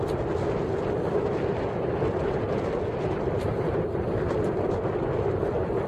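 Steady rumbling noise of a boat under way on choppy water, with wind buffeting the microphone and a few faint splashes of spray.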